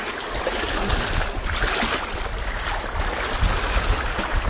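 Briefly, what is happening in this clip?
Wind gusting on the microphone in uneven low rumbles, over the wash of sea water lapping at the rocks.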